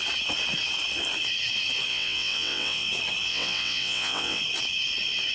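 Chorus of night insects such as crickets, a steady high-pitched drone with no break, which cuts out abruptly just before the end.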